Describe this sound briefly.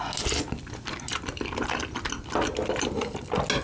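Close-miked eating sounds: wet chewing of soft rice cakes and fried snacks, with small clicks throughout and about four louder slurps of spicy tteokbokki broth from a ladle.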